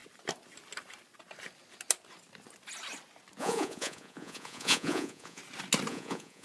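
Zipper on a folding kayak's fabric skin being pulled closed in a series of short pulls, the strongest in the second half, with one sharp click about one and a half seconds in.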